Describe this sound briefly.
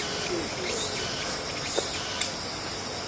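Insects trilling and chirping.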